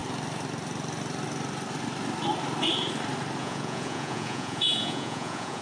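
Steady outdoor background noise with three short, high-pitched chirps: two close together about two seconds in, and a louder one about four and a half seconds in.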